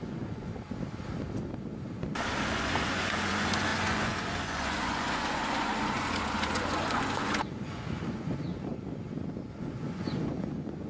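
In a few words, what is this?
car engine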